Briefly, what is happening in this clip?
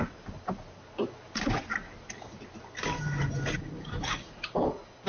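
Irregular clicks and knocks.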